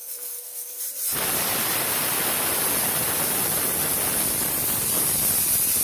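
Stovetop pressure cooker whistling: a soft hiss of steam at the weight valve, then about a second in a loud, steady rush of steam as the weight lifts. It is the one whistle the cook waits for, the cue to turn off the heat.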